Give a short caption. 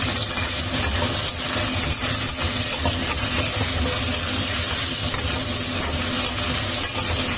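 Sliced beef frying in oil and garlic in a hot wok, giving a steady sizzle. It is stirred and tossed with a metal spatula.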